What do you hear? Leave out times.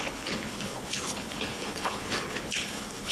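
Close-up eating sounds.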